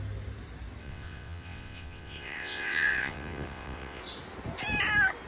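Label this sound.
cat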